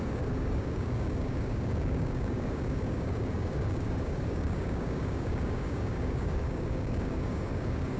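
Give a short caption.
RC airplane's motor and propeller running steadily in flight, heard from an onboard camera with loud wind rush over the microphone and a faint, steady whine underneath.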